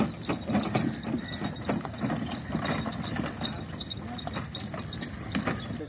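Two-ox bullock cart moving across a field: irregular hoof steps of the oxen and the knocking and rattling of the wooden cart as it rolls over rough ground.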